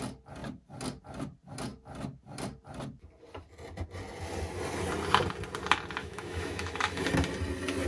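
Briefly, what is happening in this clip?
Rotary paper trimmer being worked over a printed label sheet.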